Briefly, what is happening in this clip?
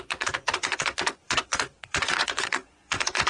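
Computer keyboard typing.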